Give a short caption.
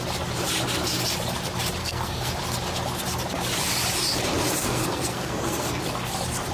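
Plastic flagging tape crinkling and rustling as it is wound tightly around a young fig trunk.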